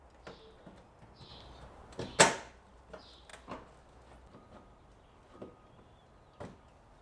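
Scattered sharp clicks and knocks of hands and tools working at an SUV's front wheel arch. The loudest is a single sharp snap about two seconds in, with fainter knocks after it.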